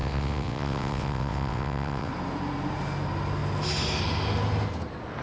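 City street traffic: a heavy vehicle's engine running with a low, steady hum, and a short hiss about four seconds in.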